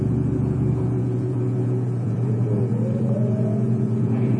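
Low steady hum of several held tones, with a faint rising tone about three seconds in.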